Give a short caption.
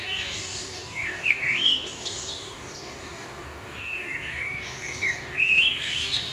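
Songbirds singing, several overlapping chirps and short trills in quick bursts, over a steady faint background noise.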